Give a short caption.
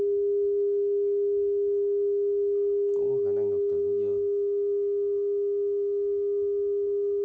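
A steady 400 Hz test tone from a Nakamichi ZX-7 cassette deck, used as the reference tone for checking level and azimuth.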